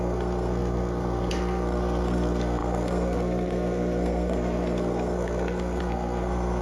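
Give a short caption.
Jura A1 espresso machine brewing a large cup: its pump hums steadily while coffee streams into a mug, with faint light ticks of the liquid.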